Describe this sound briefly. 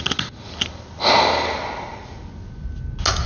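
A woman breathing out and sighing.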